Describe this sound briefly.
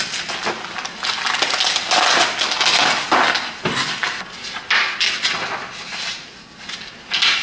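Sheets of paper rustling and ring-binder pages being turned and shuffled by hand, in irregular bursts with short pauses between.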